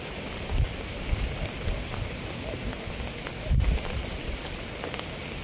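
Steady, fairly faint rain hiss with a few soft low thumps, the loudest about three and a half seconds in.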